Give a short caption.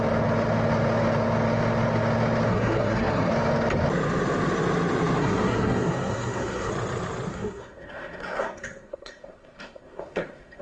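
Fendt tractor's diesel engine running steadily.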